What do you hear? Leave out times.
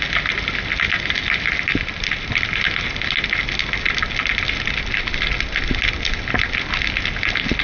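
Underwater ambient sound picked up through an action camera's housing: a steady faint crackle of many small clicks.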